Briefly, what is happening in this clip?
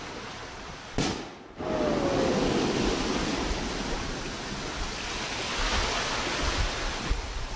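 Fireworks going off.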